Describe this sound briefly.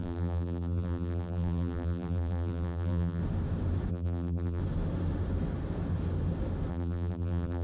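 Steady road noise inside a car cruising at motorway speed: tyre and engine noise with a constant low hum.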